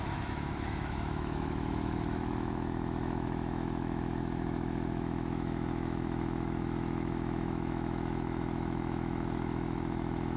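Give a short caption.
Tractor-driven wood chipper running steadily, shredding green tree branches fed in by hand.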